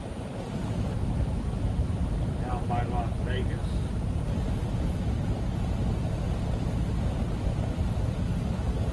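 Steady low drone of a semi truck's engine and road noise inside the cab while cruising at highway speed, a little louder from about half a second in until just before the end.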